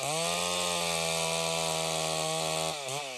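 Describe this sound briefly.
Stihl MS381 two-stroke chainsaw ripping a log of red angico lengthwise into boards, running at high revs under load.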